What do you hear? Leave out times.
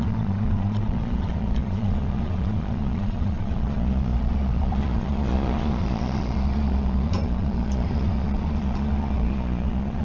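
Evinrude E-TEC outboard motor running steadily at low speed, a constant low hum, with water and wind noise.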